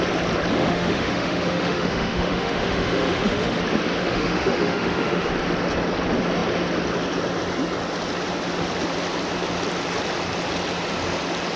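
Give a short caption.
Rushing creek water flowing steadily, an even rush of stream noise.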